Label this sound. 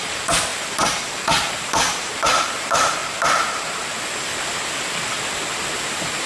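chopping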